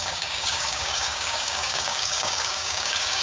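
Masala-coated prawns deep-frying in hot oil in a steel kadai: a steady sizzle with small crackles and pops, getting slightly louder over the few seconds.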